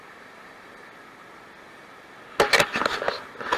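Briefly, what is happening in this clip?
A steady rush of running river water.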